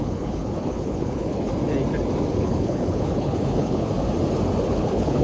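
Fast-flowing river water rushing over rocks, a steady low rush that grows slightly louder toward the end.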